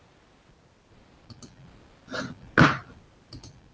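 Computer mouse clicking: a few faint clicks, then one sharper click a little under three seconds in, with near silence between.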